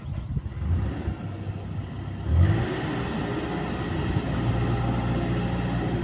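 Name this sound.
excavator engine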